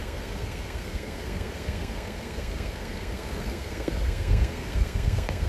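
Steady hiss of outdoor background noise, with low rustling thumps and a sharp click between about three and a half and five seconds in as a tank top is pulled up over the body.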